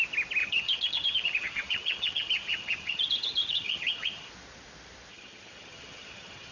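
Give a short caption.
Black-throated honeyeater singing: rapid trilled notes grouped in repeated phrases that rise and fall in pitch, in three bursts with short pauses between them.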